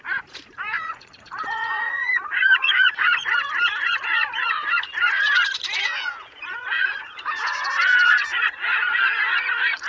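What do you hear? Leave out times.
Birds calling, many overlapping calls with bending pitch, opening with a quick run of short repeated notes.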